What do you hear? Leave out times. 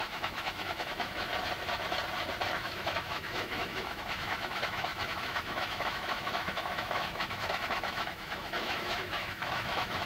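Shaving brush swirling wet shaving-soap lather on the face: a faint, steady, wet squishing and crackling of bristles and foam.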